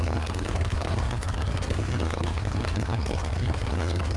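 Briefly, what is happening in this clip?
Aircraft engine drone heard from inside the cabin: a loud, steady, deep hum with a constant hiss above it.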